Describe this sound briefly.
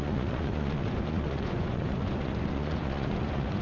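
Mercury 60R outboard running steadily at speed on a small tunnel-hull boat, mixed with rushing water and heavy wind buffeting the microphone.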